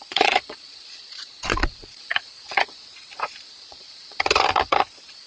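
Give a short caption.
Wooden clatter and knocks as turned wooden table legs are handled against a maple slab and pushed into its leg holes: several short bursts of rapid clicking.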